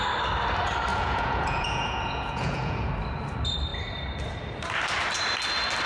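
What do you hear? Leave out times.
Players' shoes squeaking on the sports-hall court in many short high squeals, with thuds of the ball, echoing in the hall.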